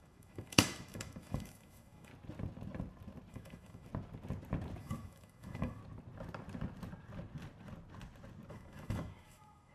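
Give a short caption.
Hands pressing and smoothing a sheet of birch bark, with dry rustling and crackling and a few sharp knocks.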